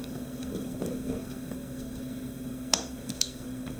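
Small sharp clicks and ticks from handling a VTX circuit board as it is pressed down onto a drone's flight-controller stack, the two loudest about three seconds in, half a second apart, over a steady low hum.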